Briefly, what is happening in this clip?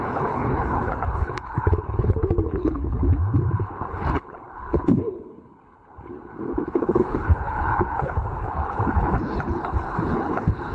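Muffled underwater water noise heard through a submerged waterproof camera: a steady rushing gurgle that drops away briefly several times.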